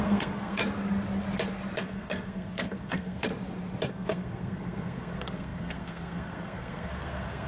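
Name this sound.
vehicle engine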